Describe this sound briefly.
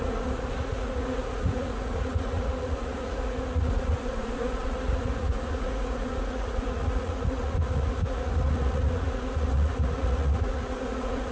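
A swarm of honey bees humming steadily as it crowds into the entrance of a hive: the swarm being hived. Low buffeting rumbles come and go underneath the hum.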